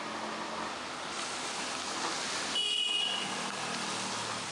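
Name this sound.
rain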